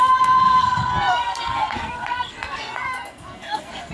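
Women's voices shouting and calling out during a soccer game, with one long held shout over the first two seconds, then shorter calls that die down in the second half. A few sharp knocks are heard among them.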